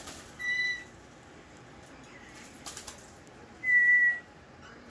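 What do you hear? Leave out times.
Pet parrots.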